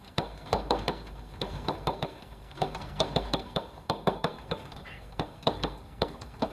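Chalk tapping and scraping on a blackboard as capital letters are written: a run of faint, quick ticks, about three or four a second.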